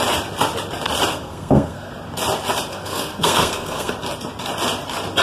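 Brown paper bag rustling and crinkling in irregular bursts as a kitten bats at it and pushes it about, with a soft thump about one and a half seconds in.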